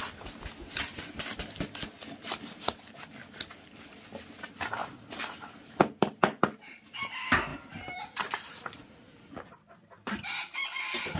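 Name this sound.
rooster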